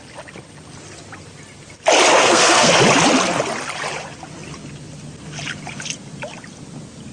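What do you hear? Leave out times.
Water splashing and sloshing beside an inflatable boat as a large wels catfish is held at the surface.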